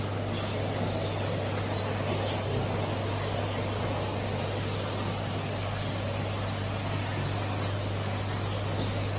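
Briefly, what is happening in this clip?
Saltwater aquarium's water circulation running steadily, a constant rush of moving water over a low hum from the pump.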